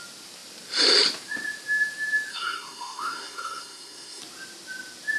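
A person whistling a slow tune in held notes that step up and down. About half a second in there is a short, loud burst of noise.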